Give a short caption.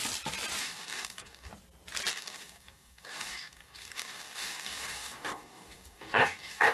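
Clear plastic wrapping crinkling and rustling in bursts as it is handled.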